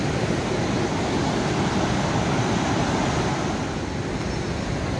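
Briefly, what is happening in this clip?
Steady rushing noise.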